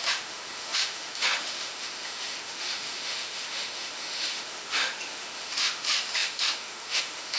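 Light scratching and scraping strokes of a hand tool cleaning a leftover tab off the edge of a foam elevator. The strokes come irregularly with pauses between them, and a quick run of them comes about five and a half to six and a half seconds in.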